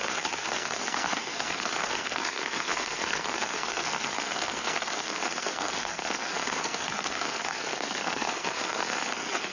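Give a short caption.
Steady rain falling: an even hiss with a fine patter of drops, unchanging throughout.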